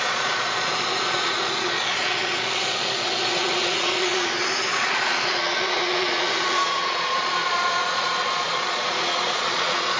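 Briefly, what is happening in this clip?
Festool OF 1400 router with a one-inch Ultra-Shear bit running steadily as it skims and flattens a spalted maple board. The cutting noise swells and fades as the router is pushed back and forth across the board. A dust extractor draws through the hose on the router.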